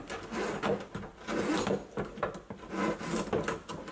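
A metal pull-down kitchen faucet and its braided steel supply hoses scraping and rubbing against the sink as they are fed through the faucet hole. The scraping is dense and irregular, with many small clicks, and stops a little before the end.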